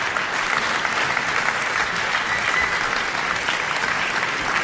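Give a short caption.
Concert audience applauding steadily at the close of an orchestral performance.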